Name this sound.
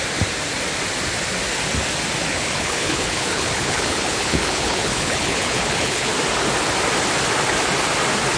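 waterfall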